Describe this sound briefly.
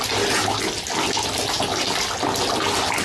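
Thick chickpea curry gravy boiling in an aluminium kadai: a steady bubbling with many small pops, stirred with a wooden spatula.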